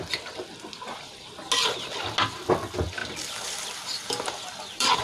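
Metal spatula stirring chicken pieces in an aluminium wok of hot, watery sauce, with a few sharp scrapes and knocks against the pan over a steady hiss from the cooking liquid.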